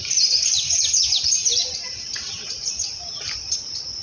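Small birds chirping: rapid, high, short down-slurred notes in quick runs, busiest in the first two seconds, over a faint steady high insect buzz.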